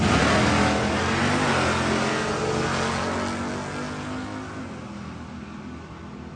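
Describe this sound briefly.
Drag-race engines at wide-open throttle, including the LS-swapped S10 pickup's 6.0 L LQ4 V8, launching and accelerating down a quarter-mile strip.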